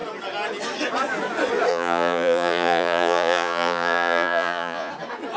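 A seated audience chattering: many voices talking over one another.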